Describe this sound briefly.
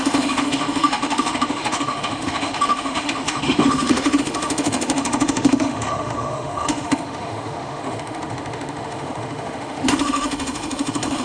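Electric stainless-steel vegetable slicer running: a steady motor hum with the rattle of its spinning cutting disc, growing louder and busier in stretches as vegetables are pushed through and cut.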